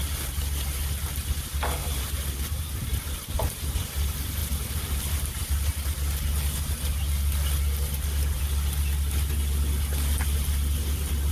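Diced steak sizzling on a hot Blackstone flat-top griddle, a steady crackling fry, over a constant low rumble. A couple of faint ticks come about two and three and a half seconds in.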